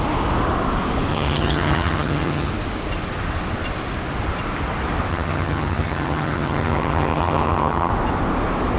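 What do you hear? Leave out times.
Road traffic passing close by: a steady rumble and tyre hiss that swells as cars and a bus go past.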